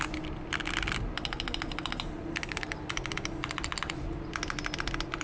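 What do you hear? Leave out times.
Bubble 75 mechanical keyboard with stock Gateron Ink Yellow linear switches, EVA foam inside and PBT keycaps, being typed on in fast runs of keystrokes with short pauses between them.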